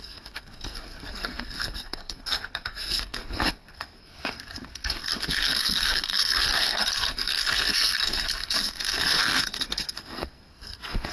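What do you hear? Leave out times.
Yu-Gi-Oh! trading cards being handled and flipped through, many small flicks and taps of card against card.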